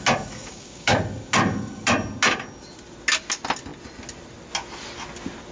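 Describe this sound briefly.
Irregular metallic knocking, clinking and scraping as steel retaining clips are worked off a truck's parking brake cables and the cables are pulled free along the frame rail. A couple of the knocks leave a short metallic ring.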